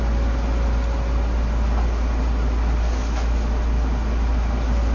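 Steady low rumble and hum of background noise picked up by the microphone, with a few faint clicks.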